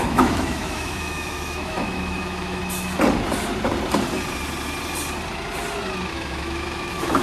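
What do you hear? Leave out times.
Mack front-loader garbage truck with a Curotto-Can working: the diesel runs steadily while the hydraulics whine, rising and falling in pitch as the arm and can move. Repeated clanks and bangs come as carts of yard waste and brush are dumped.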